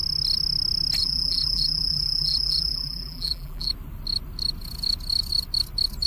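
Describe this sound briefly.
Crickets chirping.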